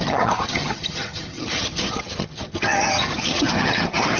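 Dogs play-fighting in snow: faint, irregular scuffling and thudding of paws in the snow as they wrestle and rear up.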